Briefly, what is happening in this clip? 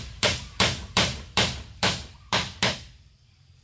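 Hatchet used as a hammer, nailing wooden planks onto the shelter frame.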